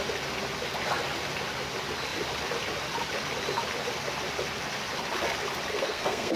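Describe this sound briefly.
Steady trickle of running water.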